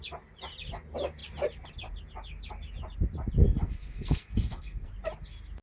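Chickens clucking in quick, short calls, with loud low thumps of wind or handling on the microphone about halfway through.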